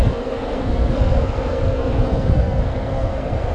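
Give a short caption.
Wind buffeting the camera microphone: a heavy, uneven low rumble that swells and dips.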